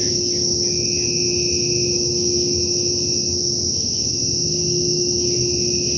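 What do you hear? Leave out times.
Steady low machine hum and rumble, which the recordist calls industrial production noise, under a continuous high insect trill.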